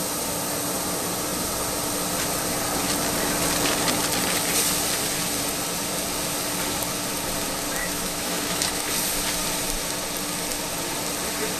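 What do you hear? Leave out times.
Food sizzling on a hot flat-top griddle.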